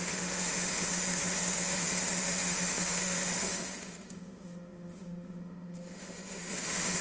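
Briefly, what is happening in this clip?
Industrial embroidery sewing machine stitching a satin-stitch flower into fabric held in a hoop.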